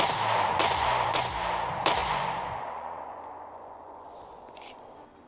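Tokarev TT-33 pistol firing 7.62x25 rounds: four shots about half a second apart, the last about one and a half seconds in.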